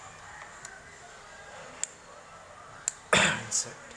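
Handling of a Cat 6 RJ45 panel-mount socket and its cable: low rustling with a few small plastic clicks. Near the end comes a short, louder rush of noise.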